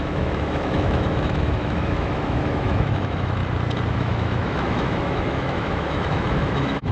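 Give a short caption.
Motor scooter running along the road, with heavy wind rush on the microphone and a steady engine drone underneath.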